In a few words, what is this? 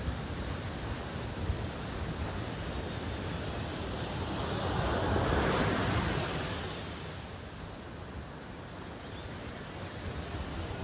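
ocean waves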